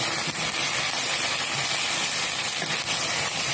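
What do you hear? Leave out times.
Raw chicken pieces sizzling and frying in a nonstick pan with diced potatoes and onions, stirred with a wooden spatula. The sizzle is a steady hiss.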